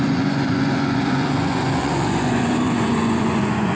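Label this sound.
tractor engine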